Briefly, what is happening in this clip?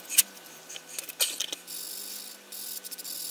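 Sanding stick rubbing against the plastic fuselage of a 1:72 model aircraft kit.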